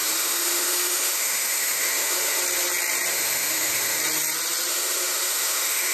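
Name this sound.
angle grinder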